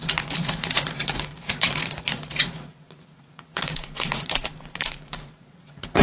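A stack of trading cards being handled, the cards sliding and flicking against each other in quick dry clicks. It comes in two runs with a short pause about halfway.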